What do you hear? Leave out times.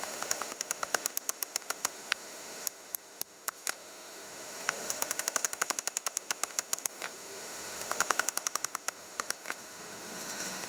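A nata (Japanese hatchet-knife) chopping and shaving a wooden stick held against a wooden stump.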